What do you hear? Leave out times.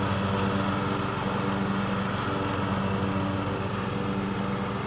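Husqvarna TC 114 ride-on lawn tractor with its single-cylinder 452 cc petrol engine, running steadily as it drives across the lawn.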